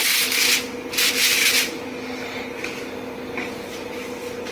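Aluminium foil crinkling as hands press it down over a dish, two bursts of rustling in the first two seconds. After that only a faint steady hum remains.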